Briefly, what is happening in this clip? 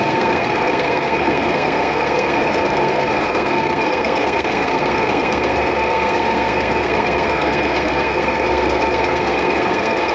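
8 mm film projector running with a steady mechanical whirr and a constant two-note hum.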